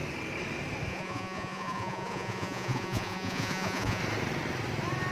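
Stray cats yowling at each other: long, wavering calls that rise and then sag, one about a second in and another near the end. This is the caterwauling of cats in mating season. A steady hum of distant traffic lies underneath.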